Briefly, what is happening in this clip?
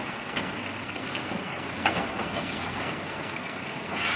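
Komatsu hydraulic excavator's diesel engine running steadily as it demolishes a wood-framed building.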